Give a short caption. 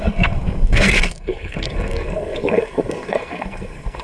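Muffled water sloshing and gurgling heard from a camera held underwater.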